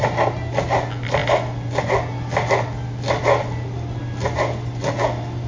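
Chef's knife slicing a bunch of fresh basil leaves on a plastic cutting board, the blade tapping the board in an uneven run of about two to three strokes a second, over a steady low hum.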